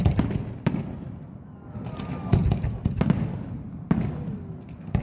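Aerial fireworks shells bursting in a string of sharp bangs, roughly one a second, each trailing off in a low rolling rumble.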